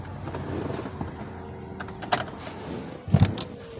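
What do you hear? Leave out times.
Chevy Cobalt's 2.2 L Ecotec four-cylinder engine idling with a steady low hum.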